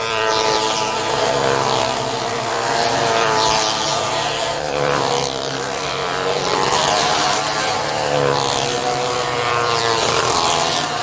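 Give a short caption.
Motorcycle and car engines revving as they circle a well-of-death (wall-of-death) ride, several engines overlapping with their pitch rising and falling in continual waves.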